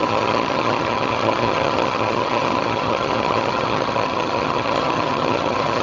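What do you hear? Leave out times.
Refrigerant recovery machine running steadily, its compressor pulling refrigerant out of an air-conditioning system, with a constant hum and whine. The recovery is in progress and the system pressure is dropping.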